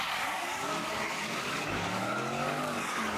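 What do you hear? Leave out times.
Cars doing donuts.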